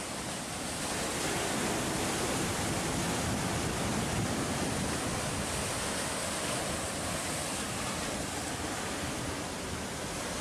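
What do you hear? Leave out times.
Sea surf breaking against shoreline rocks: a continuous rush of waves that swells and ebbs.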